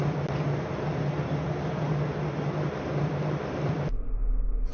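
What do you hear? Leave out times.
A steady hum with rushing noise.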